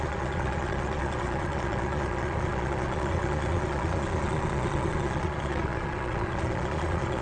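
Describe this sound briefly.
Semi truck's Detroit Diesel 12.7 engine running steadily at an even pitch.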